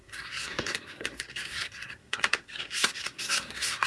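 Pages of a small paper CD booklet being turned by hand: faint rustling of paper with quick, irregular light taps and scrapes of fingers on the pages.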